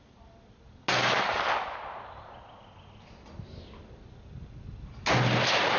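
Two 7.62x51mm rifle shots from an M14-pattern semi-automatic rifle, about four seconds apart, each followed by an echo that dies away over about a second. Brief metallic ringing follows the second shot.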